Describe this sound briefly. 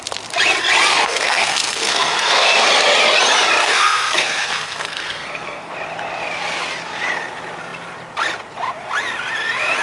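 Thunder Tiger EB4 G3 electric RC truck's motor and drivetrain whining, rising and falling in pitch as the throttle is worked, with tyres churning loose gravel. The whine drops away briefly a few times as the throttle is let off.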